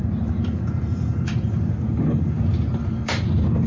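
Steady low rumble of an ICE high-speed train running, heard inside the passenger car. Over it come a few clicks and knocks from a first-class seat's lever and mechanism being worked, the sharpest about three seconds in.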